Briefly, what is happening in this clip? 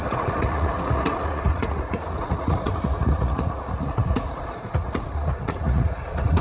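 Small hard wheels of a kick scooter rolling over a concrete sidewalk: a steady rumble broken by frequent, irregular sharp clacks as the wheels cross the joints between slabs.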